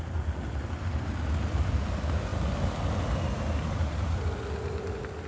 Sound effects > Vehicles
Bus sound in Tampere Hervanta Finland
bus, transportation, vehicle